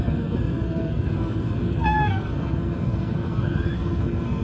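JCB 3DX backhoe loader's diesel engine running steadily under digging and loading work. About two seconds in, a brief high cry falls slightly in pitch and stands out as the loudest sound. A fainter rising cry follows near four seconds.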